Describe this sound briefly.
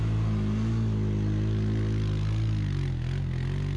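Off-road vehicle engine running at steady revs.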